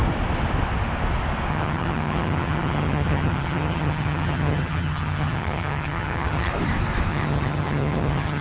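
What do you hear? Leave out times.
Steady rush of wind buffeting a bicycle-mounted action camera's microphone while riding along a city street, mixed with road traffic.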